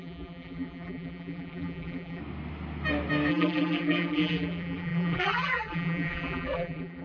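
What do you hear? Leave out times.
Buses' diesel engines running and pulling away close by, the engine note rising and falling.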